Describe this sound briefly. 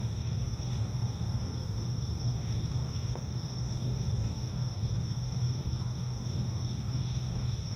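Steady high-pitched insect chorus that holds unbroken throughout, over a constant low hum, with a few faint short chirps here and there.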